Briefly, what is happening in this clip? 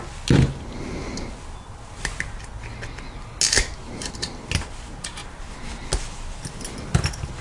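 Small metallic clicks and scrapes of a retaining clip being worked off the back of a pin-tumbler lock cylinder with pliers and fingers.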